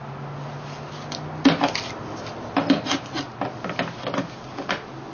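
Metal tool clinking and knocking against a car battery's terminal clamp as it is loosened and worked off: one sharp knock about one and a half seconds in, then a run of lighter, irregular clinks for about three seconds.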